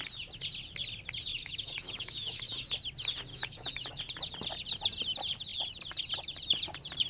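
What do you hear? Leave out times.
A flock of month-old Aseel chicks peeping, many high chirps that fall in pitch and overlap continuously.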